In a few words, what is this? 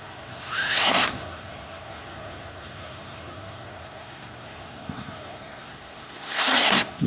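drill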